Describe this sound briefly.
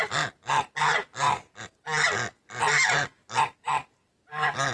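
Flock of domestic geese, white Linda and grey Kholmogory geese, honking over and over in short calls.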